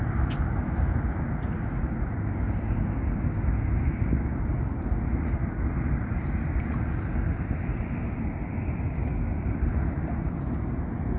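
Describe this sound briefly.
Steady low rushing noise of an outdoor field recording, heaviest in the low end, with a few faint clicks.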